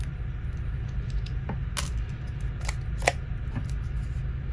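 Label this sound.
action camera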